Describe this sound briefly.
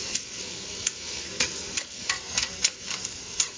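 Chopped steak, onions and peppers sizzling on a flat-top griddle while metal spatulas chop, turn and scrape them, clacking sharply against the steel many times.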